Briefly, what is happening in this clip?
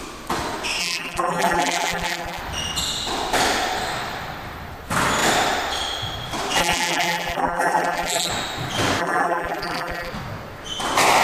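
Squash rally.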